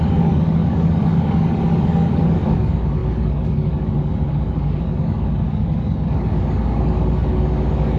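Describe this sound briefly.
Inside a moving Mercedes-Benz O405NH bus: its rear engine runs steadily.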